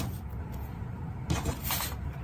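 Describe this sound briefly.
Quilting ruler and fabric being shifted and handled on a cutting mat: a handful of short rustles and clacks.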